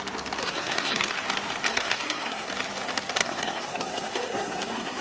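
GBC ShredMaster Auto+ 60X cross-cut paper shredder running with a steady motor hum while its cutters shred a sheet of paper fed into the top slot, giving a dense crackling rattle.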